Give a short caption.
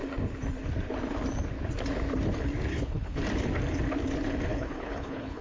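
Mountain bike rolling fast down a dry dirt singletrack: tyres rumbling over dirt and rocks, the bike rattling with scattered clicks, under a steady hum and wind on the handlebar-mounted microphone.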